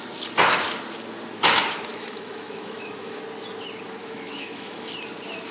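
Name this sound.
leaf litter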